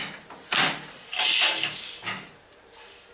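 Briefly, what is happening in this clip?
Wooden handloom being worked by hand.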